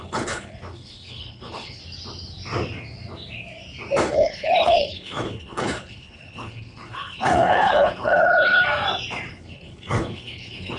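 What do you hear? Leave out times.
Spotted dove cooing in several short low phrases.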